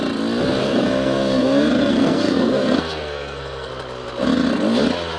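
Yamaha YZ125 two-stroke single-cylinder dirt bike engine under way, the revs climbing and falling as the throttle is opened and eased. The engine pulls up for about two seconds, drops back past the middle, then rises briefly again before easing off.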